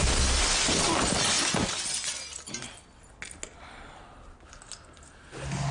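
A loud smashing crash about a third of half a second in, dying away over a couple of seconds with a few small clinks and ticks.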